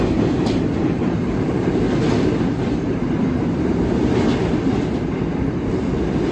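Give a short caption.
New York City subway train running past along a station platform: a loud, steady rumble with a few clacks of wheels over rail joints.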